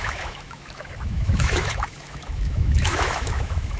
berlin wall route, wannsee, 30/08/09
Germany